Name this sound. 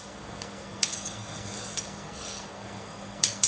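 hammer on anvil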